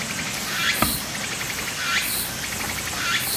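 Cleaver slicing cooked pork belly on a wooden chopping block, with one knock of the blade on the board about half a second in. Behind it, a short chirping animal call repeats roughly once a second.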